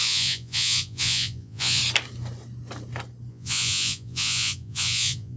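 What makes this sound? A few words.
aerosol spray can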